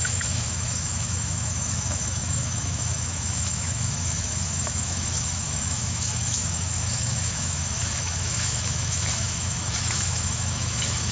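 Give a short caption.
Insects trilling steadily at one high pitch over a steady low rumble.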